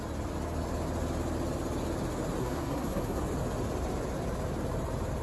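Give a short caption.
Small diesel shunting locomotive's engine running.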